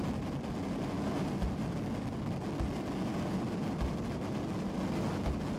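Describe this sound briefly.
Daytime fireworks barrage: a continuous, loud roar of rapid explosions.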